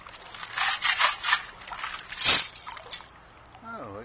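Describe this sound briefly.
Long-handled metal sand scoop worked into the bay bottom and lifted out, water sloshing and draining through its mesh.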